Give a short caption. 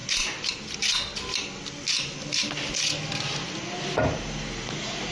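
Kitchen knife slicing a head of cabbage into thin shreds on a cutting board. About a dozen crisp cuts come at an uneven pace.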